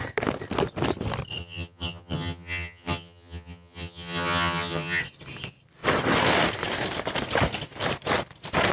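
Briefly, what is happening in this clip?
Swiftlets twittering: a dense run of short chirps and clicks, with a few louder bursts of noise.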